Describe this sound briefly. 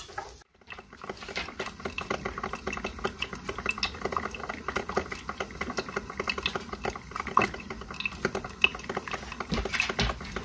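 A collie moving about on a bare plywood subfloor, its claws pattering and clicking.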